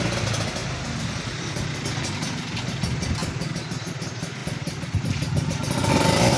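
Kawasaki Ninja RR 150's two-stroke single-cylinder engine running, getting louder for a stretch about five and a half seconds in.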